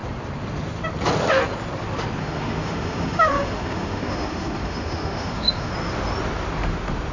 Berlin Wall of Sound, bridge over Teltowkanal at traffic light 080909